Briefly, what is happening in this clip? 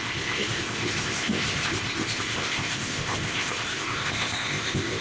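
Water poured from a jug into a pot of boiling peas.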